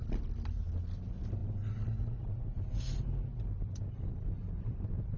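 Steady low rumble of a moving car, with wind buffeting the microphone. A short hiss comes about two and a half seconds in.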